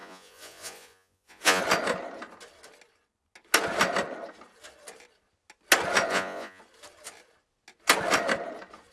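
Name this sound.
lawn mower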